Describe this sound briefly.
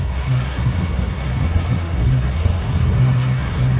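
Yamaha outboard engine running at low speed, a steady low hum, with water washing along the moving boat's hull.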